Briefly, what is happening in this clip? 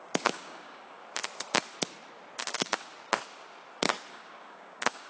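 Aerial fireworks bursting in quick succession.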